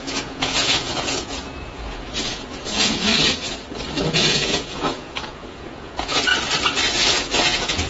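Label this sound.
food handling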